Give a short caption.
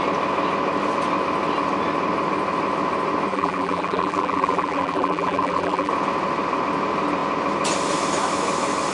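Cabin sound of a 2002 Blue Bird CS transit bus.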